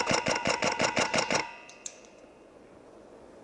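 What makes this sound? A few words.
airsoft rifle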